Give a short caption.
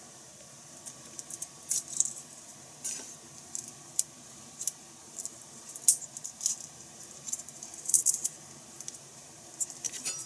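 Garlic cloves being peeled with a kitchen knife on a cutting board: irregular sharp clicks and ticks of the blade and fingers against the papery skins and the board, over a steady low hum.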